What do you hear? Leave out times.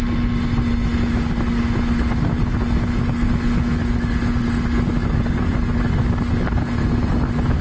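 Jawa Babetta 210 moped's small two-stroke single-cylinder engine running at a steady cruising speed, one even engine note over a low rumble.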